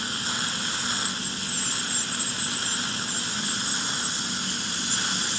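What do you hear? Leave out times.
Ultrasonic dental scaler with a PEEK plastic implant insert running against titanium implant abutments: a steady high-pitched whine with a hiss of spray and suction.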